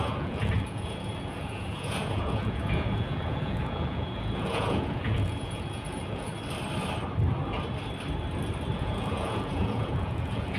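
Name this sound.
boat engine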